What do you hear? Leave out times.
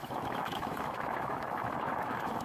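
Bicycle riding over a dirt singletrack trail: steady tyre noise on dirt mixed with wind across the microphone, swelling and easing, with a few sharp rattles from the bike.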